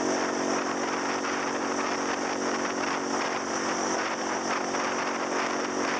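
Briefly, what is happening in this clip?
Motor scooter engine running steadily at cruising speed, heard from the rider's seat, under a constant rush of wind and road noise.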